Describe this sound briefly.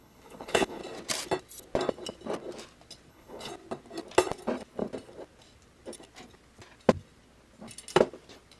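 Irregular metallic clinks and taps of metal spokes being threaded through the holes of a BMX hub flange and rim while a wheel is laced, with spoke nipples rattling.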